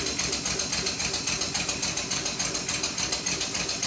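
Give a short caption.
Stuart Twin Victoria twin-cylinder model mill engine running on compressed air.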